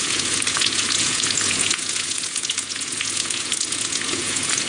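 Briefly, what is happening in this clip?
Semolina-coated rotan (Amur sleeper fish) frying in a pan, a steady sizzle with dense crackling of hot oil.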